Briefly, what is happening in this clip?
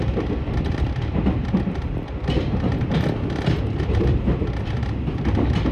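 Diesel railcar heard from inside the passenger cabin while running at speed: a steady low rumble of engine and wheels on rail, broken by frequent short knocks and clicks from the track.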